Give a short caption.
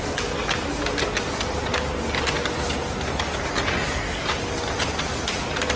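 Ambient noise of a busy indoor shopping mall: a steady hum with many scattered light clicks and ticks.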